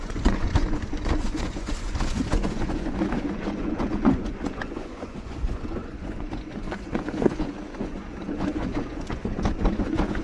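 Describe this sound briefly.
Mountain bike rolling fast down a leaf-littered dirt trail: tyres crunching over leaves and dirt, with many irregular clicks and knocks as the bike rattles over bumps. A low buzz comes and goes underneath.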